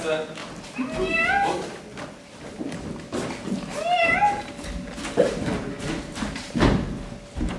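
A performer's voice giving two drawn-out, rising cat-like meows, about half a second in and again about three and a half seconds in, with a loud thump near the end.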